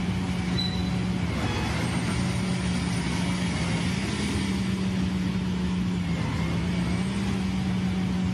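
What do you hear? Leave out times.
Industrial crusher machine running under load.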